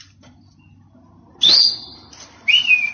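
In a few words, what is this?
whistling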